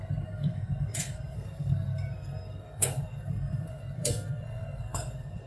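Chopsticks clicking against a pan of boiling instant noodles as they are stirred, five sharp taps spread over a few seconds, over the steady low rumble of the pan boiling on a gas stove.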